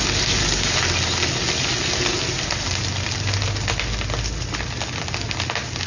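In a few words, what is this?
wok frying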